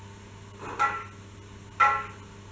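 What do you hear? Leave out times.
Workout movement noises on an exercise mat.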